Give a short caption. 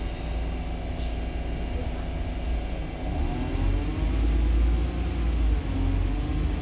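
Volvo B8RLE bus's diesel engine and drivetrain heard from inside the saloon over a steady low rumble.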